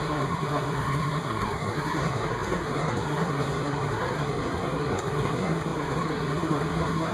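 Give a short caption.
John Deere tractor's diesel engine running steadily as the tractor drives along, heard from inside the cab.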